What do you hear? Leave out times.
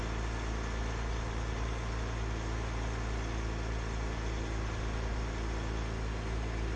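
Semi-truck diesel engine running steadily at low revs as the tractor-trailer is manoeuvred.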